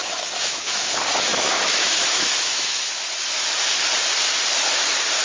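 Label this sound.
wind noise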